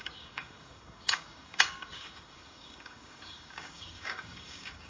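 Light metallic clicks and taps of a hex key on a radiator guard screw being fitted and turned. Two sharp clicks come between about one and two seconds in, with fainter ticks around them.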